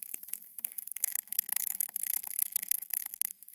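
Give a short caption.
Water lapping and splashing against the nose of a Red Paddle Co 12'6" Explorer inflatable paddleboard, heard as a dense, high crackling hiss.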